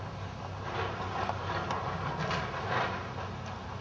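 Hydraulic excavator's diesel engine running steadily under load while it demolishes a brick building, with several irregular crunches and crashes of breaking masonry and falling debris.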